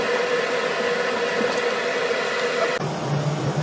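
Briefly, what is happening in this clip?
Bathroom faucet running into a sink basin: a steady rush of water.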